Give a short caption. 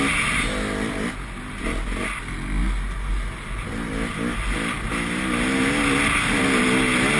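Dirt bike engine heard from the rider's helmet camera, its pitch rising and falling again and again as it accelerates, changes gear and backs off, with wind buffeting the microphone.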